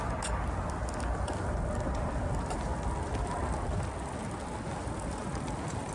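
Steady outdoor background noise, a low rumble with a hiss over it, with a couple of faint clicks in the first two seconds.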